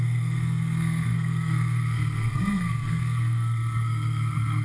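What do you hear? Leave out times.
Kawasaki ZX-6R inline-four sportbike engine running at a steady cruise on the road.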